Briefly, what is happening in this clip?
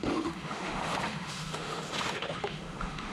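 Stand-up paddle strokes: the paddle blade dips and pulls through calm water, with irregular small splashes and drips as it comes out.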